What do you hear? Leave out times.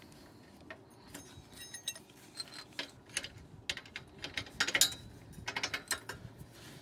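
Ratcheting wrench clicking as exhaust flange bolts are tightened down.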